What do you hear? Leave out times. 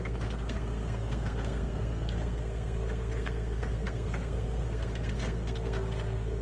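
Kubota KH 60 mini excavator's diesel engine running steadily with a rough, knocking sound.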